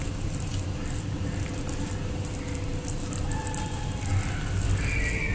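A bare hand squishing and kneading a thick mix of strained curd, gram flour and spice powder in a bowl: soft, wet squishing with small ticks.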